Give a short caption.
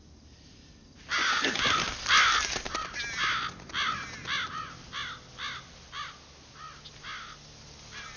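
Crows cawing.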